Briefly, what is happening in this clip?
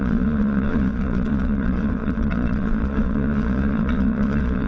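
Steady rolling noise from a moving bicycle heard through its mounted camera: a knobby tyre humming on asphalt over a low rumble of wind on the microphone.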